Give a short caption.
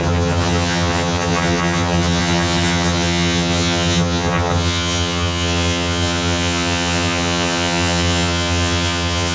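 Multirotor drone's motors and propellers buzzing steadily, with a thin high whine over a low hum, heard from its on-board camera with wind noise on the microphone.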